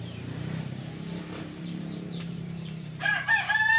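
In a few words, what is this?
rooster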